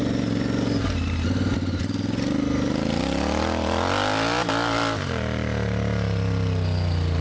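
Royal Enfield Continental GT 650 parallel-twin engine under way, its pitch rising as it revs up to a peak about halfway through, then dropping back and running steadily.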